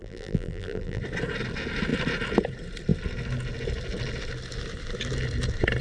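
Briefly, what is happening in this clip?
Water gurgling and sloshing around a spearfisher's camera as he swims.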